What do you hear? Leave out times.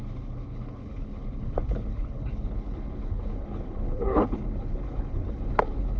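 Steady low rumble of a car driving on a wet street, engine and tyre noise heard from inside the cabin.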